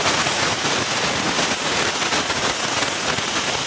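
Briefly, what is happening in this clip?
Air spade blasting soil away from a maple's root flare with compressed air: a loud, steady jet hiss with a thin, steady high whistle above it.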